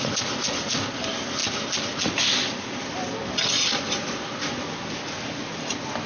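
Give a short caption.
Chef's knife finely chopping chives on a wooden chopping board.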